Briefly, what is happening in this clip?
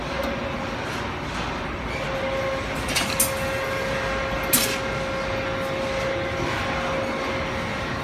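Steady background hum and hiss.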